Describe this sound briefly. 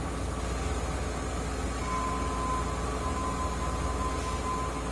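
DMG Mori Multisprint 36 CNC multi-spindle lathe running a machining cycle with coolant flowing.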